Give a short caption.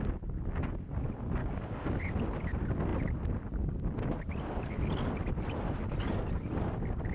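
A horse cantering on a grass track: hoofbeats thud again and again under loud wind rush and buffeting on the microphone.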